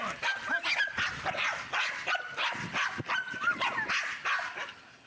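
Dogs barking in quick, high-pitched barks, one after another, dying down near the end.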